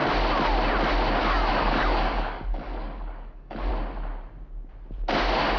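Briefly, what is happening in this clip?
Gunfire.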